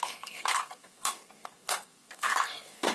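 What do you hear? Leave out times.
Plastic toy car and toy pieces being handled, with irregular clicks, knocks and clatter against wooden dollhouse shelves, and scraping and rustling between them.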